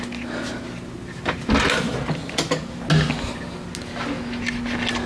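Scattered clicks and knocks, the two loudest about one and a half and two and a half seconds in, over a steady low hum in a small room.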